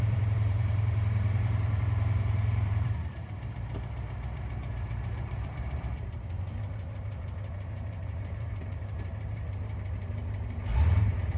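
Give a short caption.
Diesel engine of a 1978 Caterpillar 613B motor scraper running as the machine is driven.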